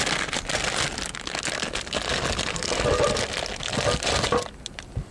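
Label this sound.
plastic bag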